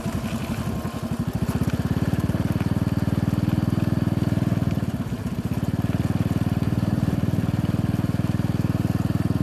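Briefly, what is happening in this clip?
Motorcycle engine running steadily as it is ridden along a dirt track.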